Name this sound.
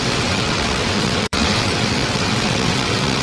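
floodwater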